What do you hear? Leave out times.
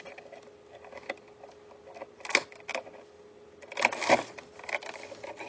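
Wire strippers clicking and snapping as the insulation is stripped off electrical cable wires, with the rustle and flick of the stiff copper wire being handled; irregular clicks throughout.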